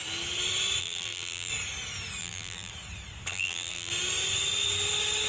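Electric hand mixer running, its twin wire beaters whipping hot sugar syrup and gelatin into marshmallow. The motor's whine slowly drops in pitch for about three seconds. After a sharp break it climbs again, and the sound cuts off just before the end.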